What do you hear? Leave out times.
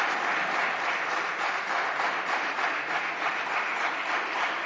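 Many deputies applauding in a large parliamentary chamber.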